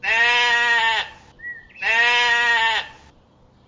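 Racka sheep bleating twice: two long, steady bleats of about a second each, the second starting roughly a second after the first ends.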